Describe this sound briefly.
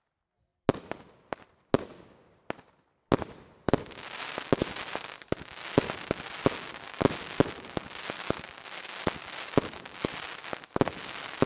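Fireworks going off.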